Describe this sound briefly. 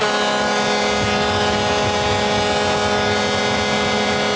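Arena goal horn blaring in a long, steady multi-tone blast after a home goal.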